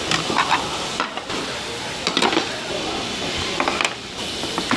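Dishes and utensils clinking and knocking in a restaurant kitchen: a dozen or so short, sharp strikes, several in quick clusters, over a steady hiss.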